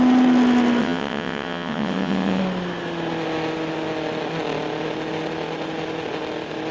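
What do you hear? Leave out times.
Sport motorcycle engine heard from an onboard camera on the fairing.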